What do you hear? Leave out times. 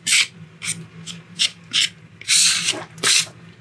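Metal bench scraper scraping and chopping flour and oil on a marble slab: many short, irregular scrapes.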